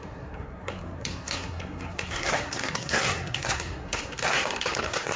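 Plastic blister packaging being ripped open by hand, with irregular crinkling, crackling and tearing.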